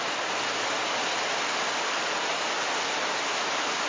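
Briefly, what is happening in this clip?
Heavy downpour of rain.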